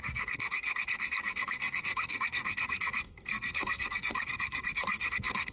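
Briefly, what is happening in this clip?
Leatherman Surge multitool's metal-cutting saw blade sawing back and forth through a large, wet, rusty iron nail: a steady rasp broken by short pauses.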